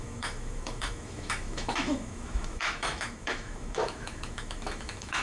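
Ping pong ball being hit and bouncing on a hard floor during a rally: a run of sharp, irregular clicks, loudest in quick pairs around two and a half seconds in and about five seconds in.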